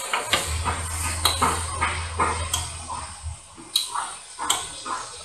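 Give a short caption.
Irregular light clicks and knocks, with a low hum that comes and goes.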